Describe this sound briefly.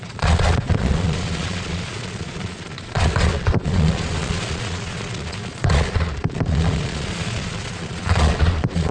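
Fireworks display.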